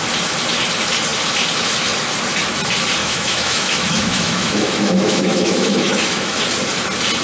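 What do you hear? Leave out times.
Steady rain hissing down.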